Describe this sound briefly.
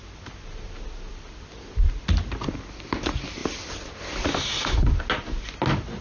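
Computer keyboard typing in irregular short runs of keystrokes, with pauses between the runs.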